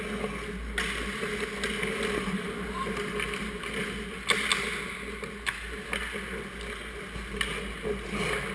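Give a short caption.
Ice hockey play close to the goal: skate blades scraping and carving the ice as a steady hiss, with scattered sharp clacks of sticks and puck.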